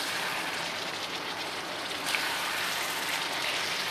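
Chicken curry simmering in a heavy kadai on an induction cooktop: a steady sizzling, bubbling hiss as a wooden spatula stirs the chicken and potatoes. The hiss gets brighter about two seconds in.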